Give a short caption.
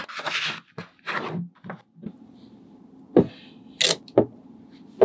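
Small magnetic balls clicking and snapping together as they are placed one after another: sharp, irregular clicks in quick clusters with short pauses between them.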